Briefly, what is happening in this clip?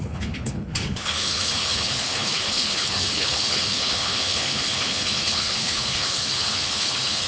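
Electric angle grinder fitted with a wire wheel, power-brushing the scale off a still-hot forged steel candle holder.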